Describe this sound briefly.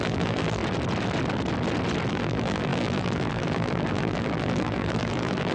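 Loud, steady wind rush on the microphone of a moving motorcycle, mixed with the motorcycle's running engine and road noise.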